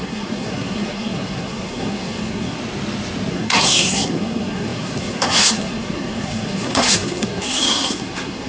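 Stainless steel pan and metal spatula clanking and scraping as toasted burger buns are moved off a flat-top griddle into the pan: about five short scrapes and knocks starting about three and a half seconds in, over a steady low kitchen hum.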